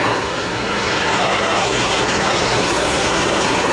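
Jet engines of a Boeing 737-800 airliner on landing approach, passing low and close. The engine noise swells right at the start and then holds loud and steady.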